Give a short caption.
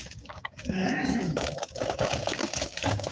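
Cardboard toy box and its plastic packaging being handled and pulled at: irregular clicks, knocks and rustling.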